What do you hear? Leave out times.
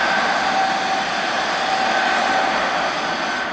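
Jet engine noise from an IndiGo Airbus A320-family airliner climbing away after takeoff: a steady rush with a faint droning tone in it, slowly fading as the aircraft recedes.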